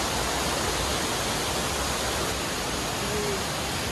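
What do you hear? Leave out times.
Steady rush of water from a waterfall-fed mountain river tumbling over rocks and cascades.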